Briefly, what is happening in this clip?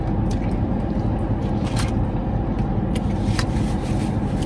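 Steady low hum of a car idling, heard inside the cabin, with a person chewing and a paper sandwich wrapper rustling and crinkling at intervals.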